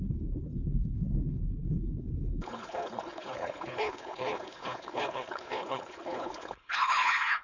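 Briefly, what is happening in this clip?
A string of separate animal clips: water sounds.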